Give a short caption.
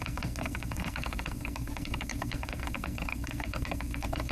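Continuous typing on a Rama Works Kara mechanical keyboard with its case dampener installed, KTT Peach linear switches lubed with Krytox 205g0, C3 Equalz stabilizers and PBT keycaps: a steady, irregular stream of keystroke clacks.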